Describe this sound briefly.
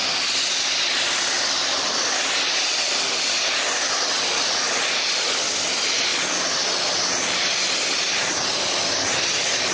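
Pressure washer jet spraying onto a car bonnet, a loud steady hiss of water on the paint as a spray-on sealant coating is rinsed off.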